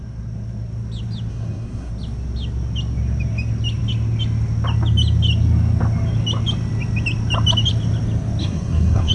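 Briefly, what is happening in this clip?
Young chicken chicks peeping.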